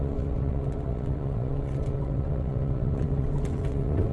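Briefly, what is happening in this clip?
A JR 189-series electric train running at speed, heard inside the motor car MoHa 189-20: its MT54 DC traction motors and gears whine at a steady pitch over the low rumble of the wheels, with scattered clacks on the rails.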